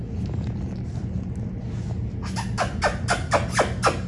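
American bully puppy giving a quick run of short, high yips, each falling in pitch, about four a second, starting about halfway through.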